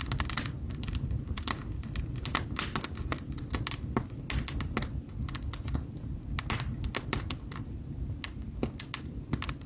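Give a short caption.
Wood campfire burning, crackling and popping irregularly, with a few sharp, loud pops, over a low steady rumble.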